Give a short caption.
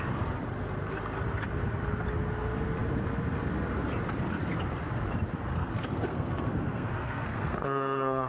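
Open Land Rover safari vehicle driving slowly on a sandy dirt track: a steady low engine drone with tyre and body rattle noise, heard from the driver's seat.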